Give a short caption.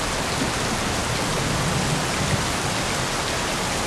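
Thunderstorm: steady rain.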